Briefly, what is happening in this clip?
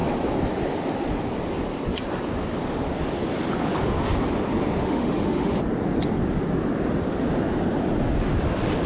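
Waves breaking and washing in the surf, with wind buffeting the microphone.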